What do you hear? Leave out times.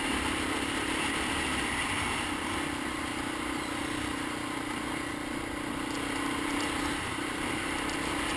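Honda ATC 250ES Big Red three-wheeler's four-stroke single-cylinder engine running steadily under way on its freshly rebuilt carburetor. The engine pitch dips and rises a little now and then with the throttle, over a steady rush of wind and tyre noise.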